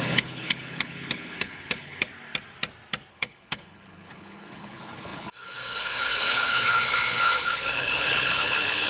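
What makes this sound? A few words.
hammer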